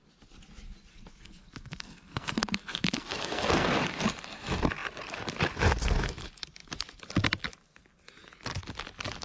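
Thin plastic bag crinkling and rustling as a raw steak is handled inside it, in a dense run of crackles, with a dull thump about five and a half seconds in.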